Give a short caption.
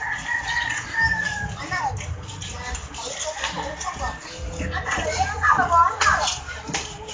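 Outdoor background of distant voices and animal calls.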